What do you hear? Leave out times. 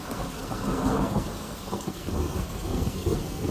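Thunderclap with rain.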